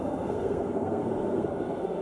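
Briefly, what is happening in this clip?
Diesel burner firing a melting furnace, running steadily: an even, low rush of flame and forced air that holds the same pitch and level throughout.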